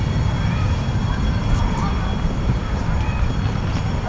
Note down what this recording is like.
a mild september afternoon. ambience in the heart of the housing estate, jet, kinds playing during classes break.